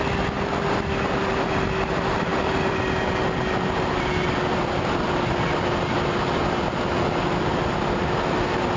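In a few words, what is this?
electric RC plane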